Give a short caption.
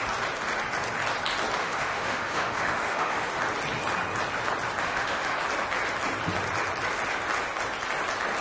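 Concert audience applauding steadily, easing off gradually.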